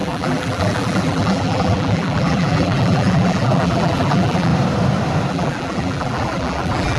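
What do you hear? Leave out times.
Street traffic.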